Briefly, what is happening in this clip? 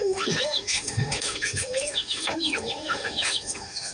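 Chickens clucking in short calls on and off, faint, with scattered small knocks and leaf rustling from potted plants being handled.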